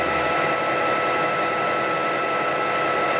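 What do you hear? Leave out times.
A few clicks and knocks.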